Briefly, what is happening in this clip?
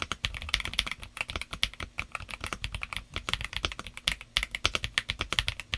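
Aula Wind F87 mechanical keyboard with Leobog Graywood V3 linear switches and Cherry-profile PBT keycaps, typed on quickly in a dense, steady stream of keystrokes.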